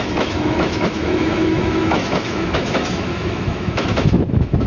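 Tobu Noda Line electric commuter train running past the platform, wheels clacking over the rail joints. The high rushing noise falls away about four and a half seconds in.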